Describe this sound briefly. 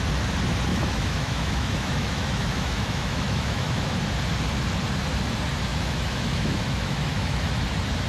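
Gaganachukki Falls in flood: the steady, unbroken rush of a large waterfall heard from the viewpoint.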